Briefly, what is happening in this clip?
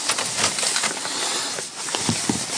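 Scattered sharp clicks and rustling from handling inside a car, with the engine not running.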